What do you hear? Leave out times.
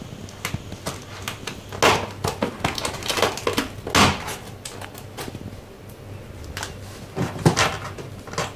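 A cat clawing and biting at a taped cardboard box, making irregular sharp scratches and rips of cardboard and packing tape.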